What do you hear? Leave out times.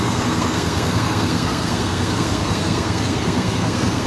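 An engine running steadily without a break in pace.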